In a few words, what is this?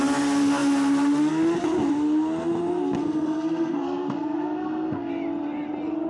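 motorcycle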